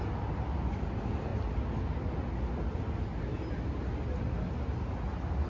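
Steady road traffic noise of a city street, a continuous wash with a heavy low rumble.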